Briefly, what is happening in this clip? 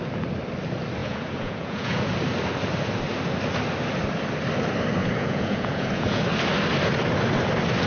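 Sea waves breaking and washing up the shore, with wind buffeting the microphone.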